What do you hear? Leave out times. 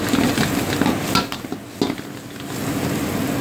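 Lamb pieces with onions and tomatoes sizzling in a hot wok over a high flame while being stirred. A few sharp knocks of the stirring utensil against the metal pan break in.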